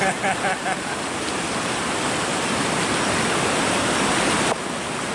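Steady rushing of river water flowing over rocks, an even hiss without rhythm.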